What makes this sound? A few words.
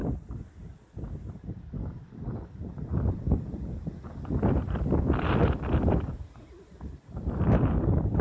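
horse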